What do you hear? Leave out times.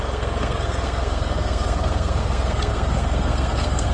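John Deere 5310 tractor's diesel engine running steadily with a strong low hum and a few sharp clicks.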